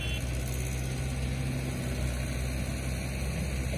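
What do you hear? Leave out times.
Mahindra 575 DI tractor's diesel engine running steadily at low revs.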